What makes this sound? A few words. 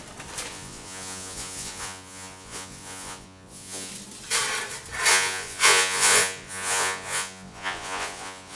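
metal rods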